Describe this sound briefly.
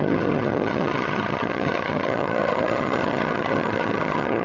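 Airbus Helicopters H155 (Eurocopter EC155 B1) running its two Turbomeca Arriel 2C2 turboshaft engines and rotors, a steady turbine whine over rotor noise.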